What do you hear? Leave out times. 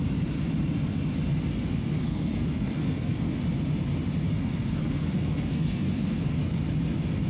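Steady in-flight cabin noise of an Airbus A320-232 airliner: the low, even rumble of airflow and engines, with a faint high steady tone over it.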